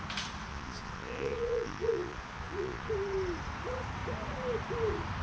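A pigeon cooing. It is a run of short, low, soft notes, about two a second, starting about a second in.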